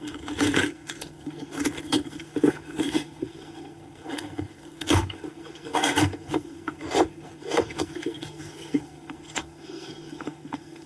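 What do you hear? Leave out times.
Carving knife slicing and shaving white pine by hand: irregular crisp cuts and short scraping strokes.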